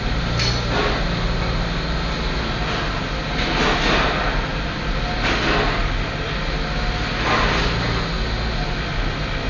太麻里街74-78號, Tavualje St., Taimali Township - Construction sound
Construction sound, Demolition of the house, Small town street
Binaural recordings, Sony PCM D100+ Soundman OKM II